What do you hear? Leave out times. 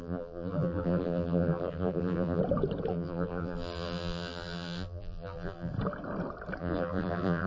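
Scuba diver breathing through a regulator underwater.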